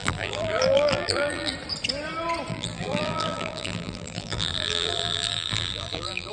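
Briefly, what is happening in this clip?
Basketball game on a hardwood court: sneakers squeaking again and again as players run and cut, with a basketball bouncing and players' voices.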